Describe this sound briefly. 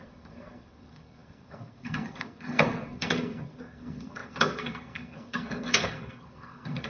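Irregular clicks, knocks and dull thuds of hands and wires being worked inside a metal electrical distribution board.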